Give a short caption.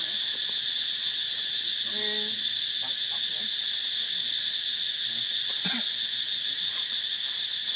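Steady, high-pitched chorus of insects trilling, holding at an even level.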